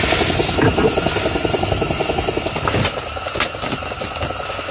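Crackling rustle of clothing and hands handling ice fishing tackle, with a few light clicks, easing off after about three seconds.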